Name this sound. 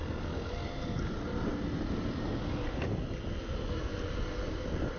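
motorcycle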